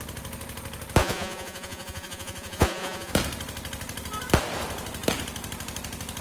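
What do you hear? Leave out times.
Fireworks.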